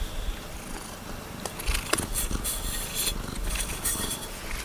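Domestic cat purring steadily close to the microphone, with crackling rustles twice in the middle as its fur brushes the microphone.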